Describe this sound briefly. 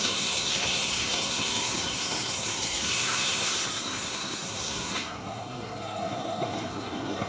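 Homemade cart-mounted circular saw ripping a teak log into planks.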